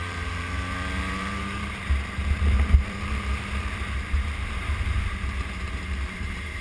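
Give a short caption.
Go-kart engine heard from on board, its pitch rising as it accelerates and falling as it slows for corners, over wind buffeting on the microphone.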